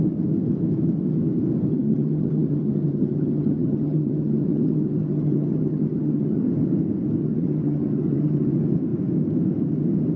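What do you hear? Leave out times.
Cabin noise inside a Boeing 737-700 climbing just after take-off: the steady, low, even rush of its CFM56-7B turbofan engines and the air streaming past the fuselage, heard from a seat over the wing.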